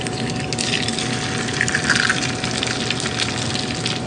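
A raw egg lands on the hot nonstick plate of a Dash Mini griddle at the start, then fries with a steady sizzle and scattered small crackles.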